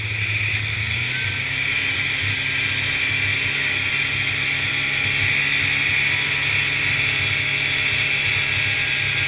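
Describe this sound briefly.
1986 Polaris Indy Trail 488 fan-cooled two-stroke snowmobile running steadily at trail-riding speed. Its low engine drone stays level under a constant high hiss.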